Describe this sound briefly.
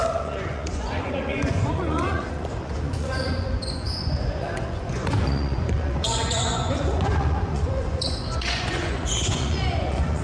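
An indoor volleyball rally in a large hall: a few sharp smacks of the ball being hit, mixed with players' shouts and calls.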